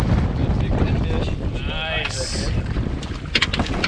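Wind buffeting the microphone on an open boat, a steady low rumble. About two seconds in there is a brief vocal sound, and a few sharp clicks follow near the end.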